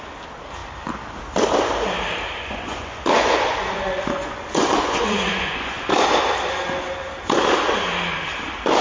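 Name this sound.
tennis racket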